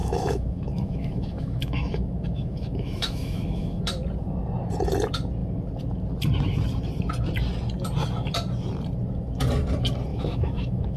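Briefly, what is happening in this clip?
A person eating soup from a paper cup with a plastic spoon: chewing with many small scattered clicks and smacks, and a few short louder sounds.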